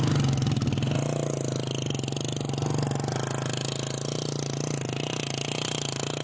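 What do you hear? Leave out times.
Small motorcycle engine idling steadily, close up.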